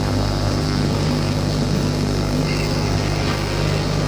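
Steady electrical hum with a faint hiss, unchanging throughout; the dough handling makes no clear sound over it.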